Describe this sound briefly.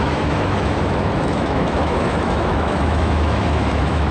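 Suburban train pulling slowly into a station platform and coming to a stop: a steady, loud low rumble of motors and wheels.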